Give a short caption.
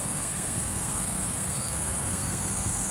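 Steady high-pitched chorus of insects calling without pause, with a low steady rumble underneath.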